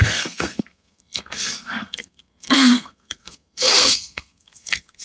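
A woman's breathing and mouth sounds between sentences: a few soft clicks, a short sigh-like sound near the middle, and a loud breathy rush about four seconds in.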